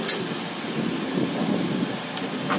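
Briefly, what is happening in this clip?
Light metallic clicks and clinks scattered now and then, over a steady low rumble like vehicle traffic.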